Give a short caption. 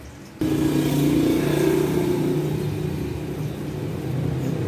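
A motor engine running.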